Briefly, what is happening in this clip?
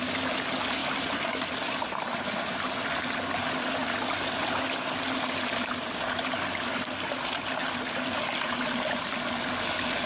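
Muddy water swirling into a whirlpool and draining down its central hole: a steady rush of water with scattered small splashes, over a faint steady hum.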